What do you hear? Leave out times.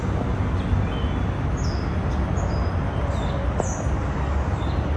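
Diesel engines of New Flyer transit buses running as the buses move through a station loop, with birds chirping over the rumble.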